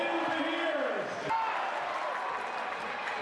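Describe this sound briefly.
Live basketball play on a hardwood court: the ball bouncing, with players' and spectators' voices calling out, echoing in a large sports hall.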